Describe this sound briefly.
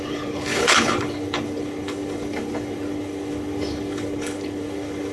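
Small clicks and rustles of plastic parts and wiring being handled inside a laser printer's frame, over a steady low hum.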